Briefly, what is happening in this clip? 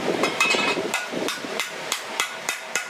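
Hand hammer striking a sheet-steel hoe blade on a small anvil, in runs of rapid blows with a metallic ring.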